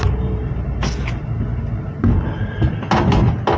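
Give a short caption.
Clattering knocks and rattles of hands and tools working at an opened gas furnace, in irregular clusters over a steady low hum.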